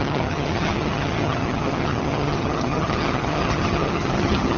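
Steady outdoor ambience beside a harbour canal: an even background hiss over a low rumble, with no distinct events.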